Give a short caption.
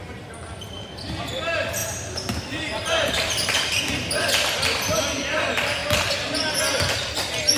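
Basketball play on a hardwood gym court: a ball bouncing as it is dribbled.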